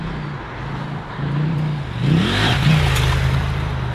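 Husqvarna Norden 901's 889 cc parallel-twin engine running as the bike is ridden on a dirt track, its pitch wavering with the throttle. It revs up louder a little past halfway.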